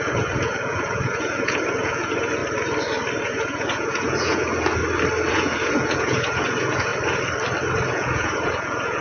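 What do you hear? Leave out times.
Engine of a slow-moving vehicle running steadily, an even drone with no change in speed.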